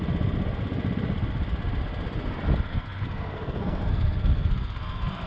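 A small engine running steadily with a rapid low pulsing, with a brief knock about two and a half seconds in.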